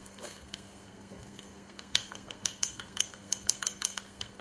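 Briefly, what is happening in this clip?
Metal teaspoon stirring corn syrup powder into hot water in a small drinking glass, clinking against the glass.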